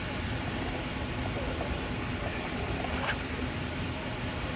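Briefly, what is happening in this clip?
Steady low outdoor rumble, with three brief sharp sounds spaced through it.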